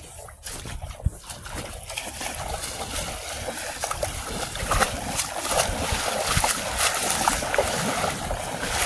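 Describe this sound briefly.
Irregular splashing and sloshing of feet wading through shallow seawater, with wind buffeting the microphone.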